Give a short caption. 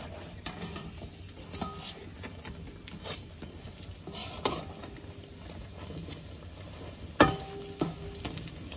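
Cooking sounds: a metal spoon stirring and scraping in a steel vessel, with four sharp ringing taps of the spoon against the metal spread through the stretch.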